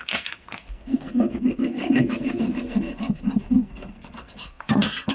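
A knife sawing horizontally through a soft sponge cake in quick back-and-forth strokes, after a brief rustle of parchment paper being pulled off the cake. About four and a half seconds in comes one louder, brief scrape, then the sound stops.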